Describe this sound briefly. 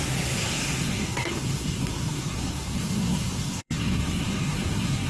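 Pork ribs being stirred and sizzling in an aluminium pot, a metal utensil scraping against the pot, with a steady low hum underneath.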